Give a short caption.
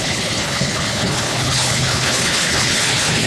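Mercedes-Benz G-Class SUV driving through a water-filled rut: a steady engine hum under the rush and splash of water, growing louder as the vehicle comes closer.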